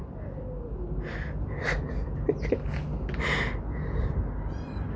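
Young kitten mewing faintly while it is held and handled, with scuffling and two sharp clicks about two and a half seconds in.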